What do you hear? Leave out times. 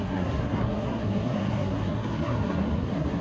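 Kawasaki Ninja 400's parallel-twin engine running at a steady highway cruise.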